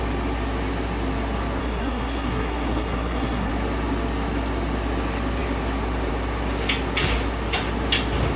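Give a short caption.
Steady low hum of indoor background noise.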